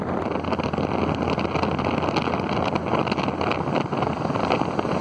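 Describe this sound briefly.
Wind rushing over the microphone and road noise of a car travelling at highway speed, a steady loud rush with scattered buffeting crackles.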